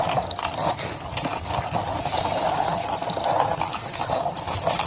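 Plastic toy motorcycle pushed by hand along a concrete surface, its small plastic wheels rolling with a gritty noise full of small clicks.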